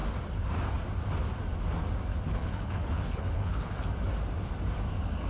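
Freight train's autorack and boxcars rolling past close by: a steady low rumble of steel wheels on rail, with faint repeated clicks of the wheels.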